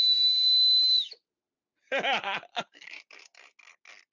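A small emergency whistle that comes attached to a New Balance x Salehe Bembury 574 Yurt sneaker, blown once as one steady, high, breathy note for about two seconds. A man then bursts out laughing in short breathy pulses.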